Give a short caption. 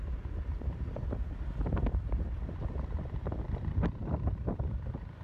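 Low rumble of a vehicle driving along a mountain road, with wind buffeting the microphone.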